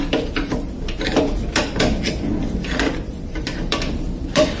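Light clacks and knocks of a wooden poster-hanger rail against the tabletop, with scraping and rustling of the diamond-painting canvas as hands fit it into the rail. One sharper click comes a little past four and a half seconds in.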